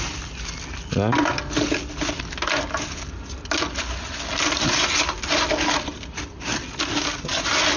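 Gloved hand raking through leftover charcoal and ash in a metal grill tray. Chunks of charcoal scrape and clink, with sharp clinks about three and four seconds in, as the large pieces that are not fully burnt are picked out of the ash.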